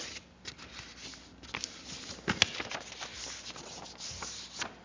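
A sheet of paper being folded and creased by hand: soft rustles broken by a few crisp clicks at uneven moments, the sharpest a little past halfway.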